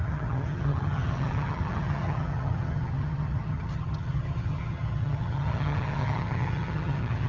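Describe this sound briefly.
Road traffic noise: a steady low rumble.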